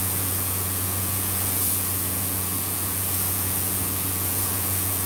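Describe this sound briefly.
Compressed-air spray gun hissing steadily as it sprays paint onto a car body, over a steady low hum.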